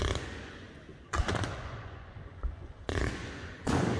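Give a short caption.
Aerial fireworks shells bursting.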